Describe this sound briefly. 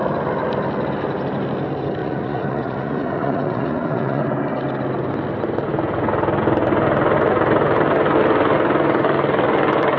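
Light helicopter flying past overhead.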